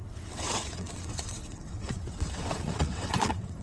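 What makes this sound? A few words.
handling noise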